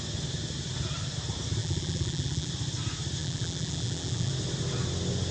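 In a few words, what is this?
engine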